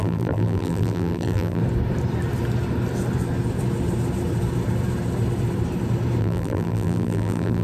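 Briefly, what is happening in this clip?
Raw Cornish hens being handled and turned over on a platter as they are seasoned, with a few short, sharp clicks and taps from the seasoning shaker and containers, over a steady low hum.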